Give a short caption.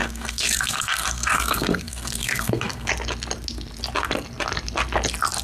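Close-miked biting and chewing of Trolli galaxy jelly gummies: irregular crunching bites and wet chewing.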